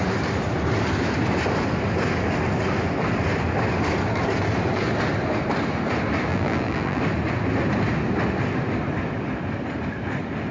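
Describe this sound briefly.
A century-old BMT Standard and Triplex D-type subway train departing.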